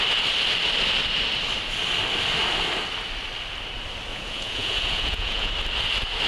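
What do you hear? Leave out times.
Small waves breaking on a sandy beach and washing over a rock jetty, a steady surf that swells and eases from one wave to the next.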